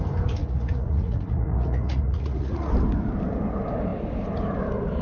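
Wind buffeting an action camera's microphone, a loud, steady low rumble, with a few light knocks from the camera being handled and turned around.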